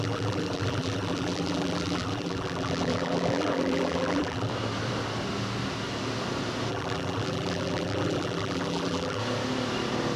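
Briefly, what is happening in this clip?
Enduro motorcycle engine running as it is ridden, revving up and easing off.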